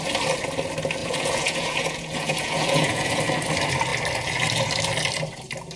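Boiling water poured in a steady stream from an electric kettle into a plastic fermenter, splashing into the bucket; the pour stops just before the end.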